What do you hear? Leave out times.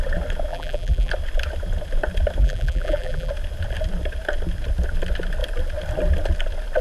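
Underwater sound picked up through a GoPro Hero 3's waterproof housing: a steady, muffled low rumble with many scattered faint clicks.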